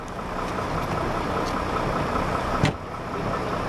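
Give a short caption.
A motor vehicle engine idling steadily.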